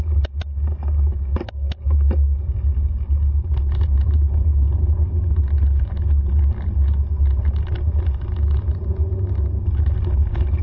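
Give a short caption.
Wind buffeting and vibration on a handlebar-mounted action camera riding a mountain bike over a dirt singletrack: a deep steady rumble, with sharp knocks from bumps in the trail now and then.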